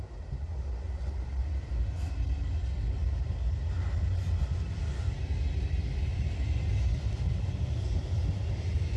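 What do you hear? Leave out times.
A push-pull regional train of Medie Distanze coaches, pushed by an E464 electric locomotive, pulls out and rolls past close by with a heavy, steady rumble of wheels on rail.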